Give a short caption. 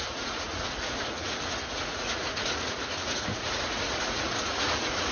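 Steady rain: an even hiss with faint patter that grows gradually louder.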